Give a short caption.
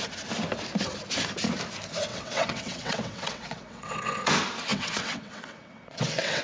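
Hard plastic clicks, knocks and rubbing as a new air filter housing in a BMW 530d engine bay is pressed into place and its clips are fastened.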